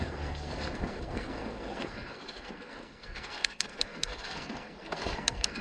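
Mountain bike rolling over rough singletrack: a steady rush of tyres on the dirt and grass, with the rear freehub ratchet ticking and sharp clicks and rattles from the bike, most clustered about three and a half seconds in and again near the end.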